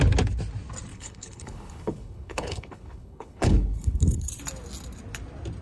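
Keys jangling and clinking with handling noise, broken by two heavy thuds: one just at the start and a louder one about three and a half seconds in.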